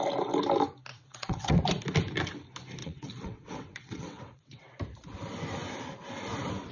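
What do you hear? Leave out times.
Juice poured from a plastic jug into a glass, with clicks from the screw cap being handled.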